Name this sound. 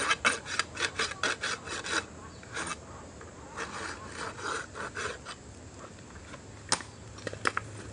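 hoof rasp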